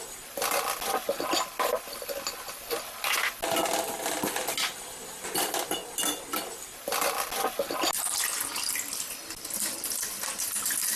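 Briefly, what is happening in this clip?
Hands handling vegetable pieces and a clear plastic food container in a steel sink: scattered knocks, taps and clicks of plastic.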